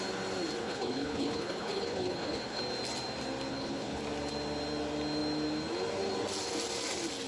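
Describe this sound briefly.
Upright bagless vacuum cleaner running over a thick shag rug, with a steady high whine. Its motor hum wavers up and down as the vacuum is pushed back and forth.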